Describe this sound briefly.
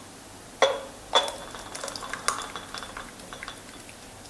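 A measuring jug knocking and clinking against a steel jam pan and glass jam jars as hot jam is scooped and poured.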